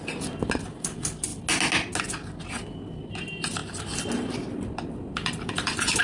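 A spoon clinking and scraping against a bowl while ghee and cornflour are stirred together into a paste. The taps come in two clusters, one about half a second in and one near the end, with a quieter stretch between.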